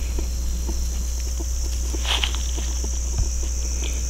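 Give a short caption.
Steady high-pitched drone of crickets in the field, with a low steady rumble beneath and faint scattered rustles and soft steps in the grass.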